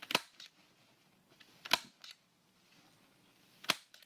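Bostitch hand staple gun firing three times into foil-faced fiberglass duct board, stapling a seam closed. There are three sharp snaps about a second and a half to two seconds apart, each followed by a fainter click.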